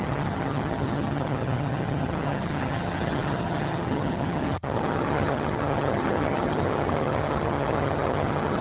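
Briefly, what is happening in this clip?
The Water of Leith in spate, its fast floodwater rushing and churning in a steady, even noise.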